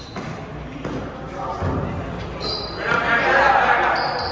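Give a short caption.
A basketball being dribbled on a gym floor, with repeated bounces, amid voices from players and spectators echoing in a large hall.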